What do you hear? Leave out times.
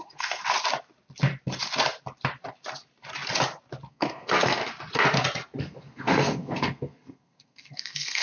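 Sealed hockey card packs being pulled from their box and handled, their wrappers crinkling and rustling in irregular bursts.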